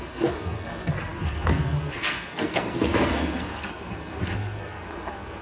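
Handling noise from a handheld phone being moved about: low rumbling thumps and rubbing, with a few sharp clicks or knocks.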